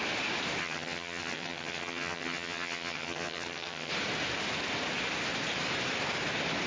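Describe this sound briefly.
Heavy rain mixed with hailstones about the size of corn kernels, pelting pavement and a tiled doorstep: a steady, dense hiss full of tiny ticks from the hail hitting the ground.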